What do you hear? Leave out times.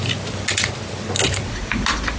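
Scattered, irregular light clicks and taps of hard plastic as a small plastic toy lantern is turned over and worked in the hands.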